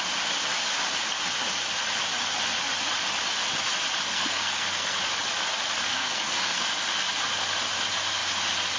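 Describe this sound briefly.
Steady, unbroken hiss of rushing water from a mountain stream and waterfall.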